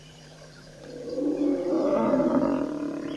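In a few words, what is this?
hyena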